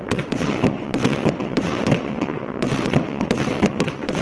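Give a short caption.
Hallmark 'Boy or Girl (Pink)' 36-shot firework barrage cake firing. It opens with one very loud bang.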